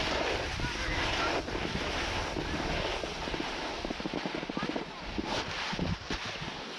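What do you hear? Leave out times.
Snowboard sliding and scraping over packed snow, swelling and fading with each turn, with wind buffeting the camera microphone.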